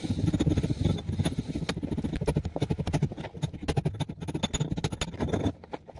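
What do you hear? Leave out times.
Angle grinder cutting pipe chases into a brick wall.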